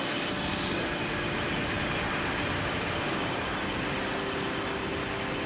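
Steady rushing wind noise of a high-speed free fall, picked up by the camera mounted on the jumper's pressure suit. Faint low steady tones join about three and a half seconds in.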